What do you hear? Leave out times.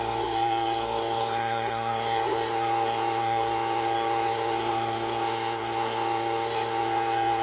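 Motomil 25-litre 2 HP air compressor running steadily on 220 V, its freshly rewound two-pole electric motor driving the pump to fill the tank, with a steady hum and whine. This is the motor's test run after rewinding.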